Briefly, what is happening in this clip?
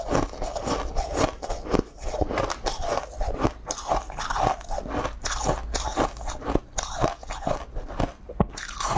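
Close-miked biting and chewing of frosted pink ice balls: dense, rapid crunching and crackling, one bite after another.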